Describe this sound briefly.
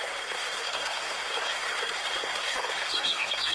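Steady sound of a running stream.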